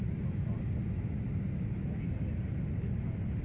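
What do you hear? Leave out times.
Steady, deep cabin noise of a Boeing 787 Dreamliner on its landing approach: engine and airflow noise heard from inside the cabin at a window seat beside the engine.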